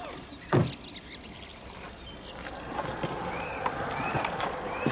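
A sharp knock about a second in, with small birds chirping, then a rumbling scrape that builds as the MF-70 walk-behind sickle-bar mower is rolled on its wheels down a plywood ramp. Clattering knocks come near the end.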